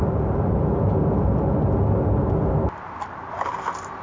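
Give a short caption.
Porsche 911 Carrera on the move, heard from inside the cabin: a steady drone of engine and tyre noise.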